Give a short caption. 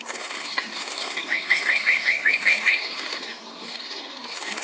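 Birds singing.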